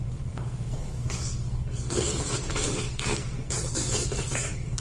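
Paper pages of a large picture book rustling and crinkling in several irregular bursts as a page is turned and the book is held up, over a low steady hum.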